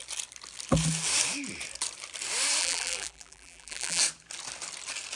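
Plastic wrapping crinkling and tearing as it is pulled off a new belt, with a thump about half a second in.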